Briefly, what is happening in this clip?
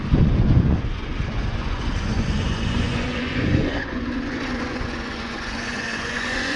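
Pit bike engine heard from on board during a lap, its pitch climbing and dropping several times as the throttle is opened and closed through the corners.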